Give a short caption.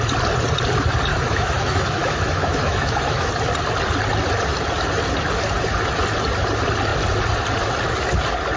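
Shallow stream running over rocks: a steady rush of water, with a few faint clicks on top.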